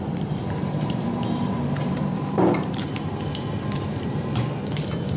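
Hand wire whisk beating softened butter in a glass bowl: soft squishing with light clicks of the wires against the glass, and one louder knock about two seconds in.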